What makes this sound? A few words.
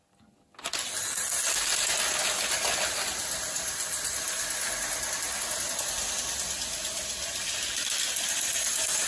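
toy train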